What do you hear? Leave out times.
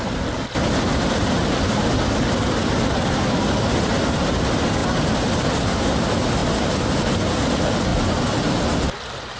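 Mountain stream rushing over rocks: a loud, steady rush of water.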